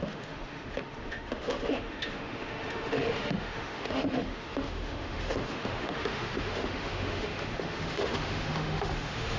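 Packaging being rustled and opened and a part being handled, with scattered sharp clicks and knocks over rough rustling.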